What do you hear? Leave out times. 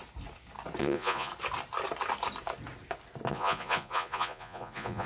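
Spoons stirring and scraping blue glue slime in plastic containers as Tide detergent activator is mixed in.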